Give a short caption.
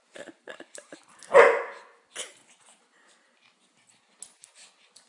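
Dogs play-wrestling.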